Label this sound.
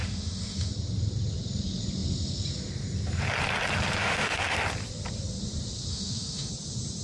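fishing reel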